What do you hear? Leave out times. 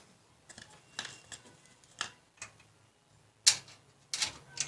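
Irregular clicks and knocks of hands handling cables and parts against the metal back of a desktop computer case, fitted with its power supply.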